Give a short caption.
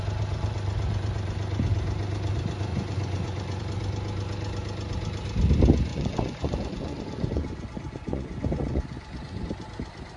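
Small three-cylinder engine of a 1995 Honda Acty kei truck idling steadily with a low hum.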